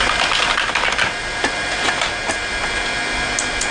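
Typing on a computer keyboard: a quick run of key clicks in the first second or so, then a few scattered keystrokes.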